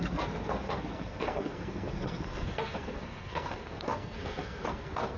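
Heavyweight passenger coaches rolling past close by at low speed, their steel wheels clacking on the track in an uneven run of sharp clacks over a steady rumble.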